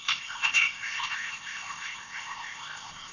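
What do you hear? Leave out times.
Common moorhen calls from a hunting lure recording: repeated bursts of rapid, pulsed chattering, broken by a few sharp single calls.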